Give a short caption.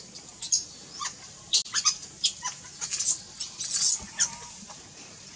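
Many short, high chirps and squeaks from small animals, scattered irregularly, over a steady low background hum.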